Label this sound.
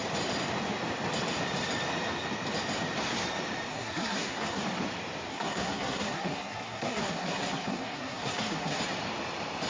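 freight train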